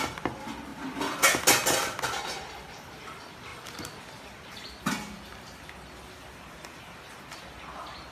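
Kitchen utensils and dishware clattering: a quick flurry of clinks and knocks over the first two seconds or so, then one sharp knock about five seconds in.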